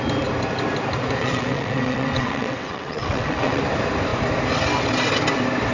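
A motor running steadily with a low, even drone, dipping slightly about two and a half seconds in, with a few faint clicks.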